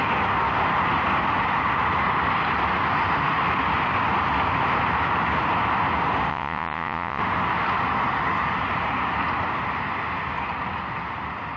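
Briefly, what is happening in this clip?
Dense, steady wash of noise from a live mix of tape loops and an outdoor microphone's street sound, with a traffic-like rush.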